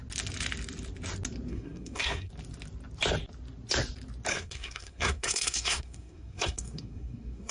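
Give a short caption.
Textured slime being pressed and kneaded by hand.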